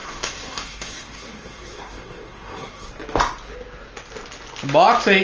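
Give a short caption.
A cardboard trading-card hobby box being handled and opened.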